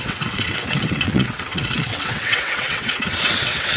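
A vehicle's engine running at low speed while it is driven along a road: a low, uneven rumble.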